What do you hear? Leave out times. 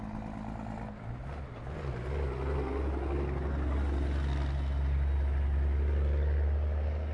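Boeing E-3D Sentry's four turbofan engines at taxi power.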